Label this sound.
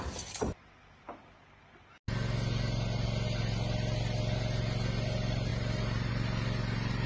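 machine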